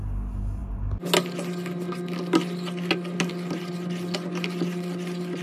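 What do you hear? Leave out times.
A steady electrical hum from the kitchen, with scattered light clicks and taps of a pot being handled on the stove while milk is put on to boil.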